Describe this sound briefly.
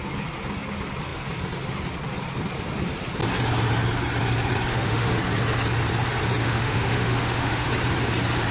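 Combine harvester running with a steady engine hum while its unloading auger pours the first tank of harvested wheat onto a tarp.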